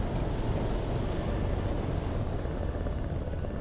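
Motorcycle riding along at steady road speed: a continuous low rumble of engine and wind rush on the rider's microphone.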